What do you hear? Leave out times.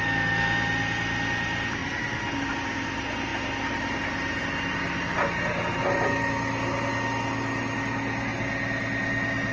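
Heavy truck's Caterpillar diesel engine running and driving the hydraulics of a tire manipulator as its arms and clamp are raised. Steady whining tones shift in pitch several times as different functions are worked.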